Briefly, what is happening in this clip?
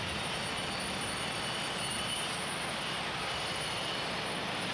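Steady outdoor background rumble and hiss with a faint high steady whine.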